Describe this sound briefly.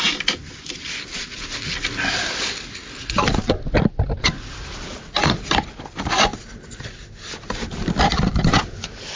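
Hands-on work on a scooter's rear wheel: metal parts and tools clinking, scraping and rubbing in irregular knocks.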